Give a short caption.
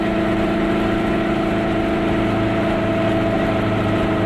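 Glas Goggomobil's air-cooled two-stroke twin-cylinder engine running steadily while driving, heard from inside the small car's cabin.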